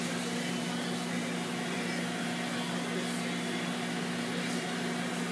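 Steady low hum with a faint even hiss: background room tone.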